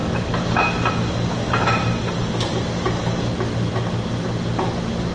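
Scattered light metallic clicks and taps as a bare V8 engine block is wiped down and handled, over a steady low hum.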